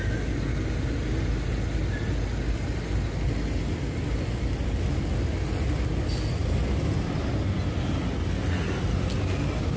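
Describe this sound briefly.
Road traffic on a busy city avenue: a steady stream of cars passing, with a few louder vehicle passes.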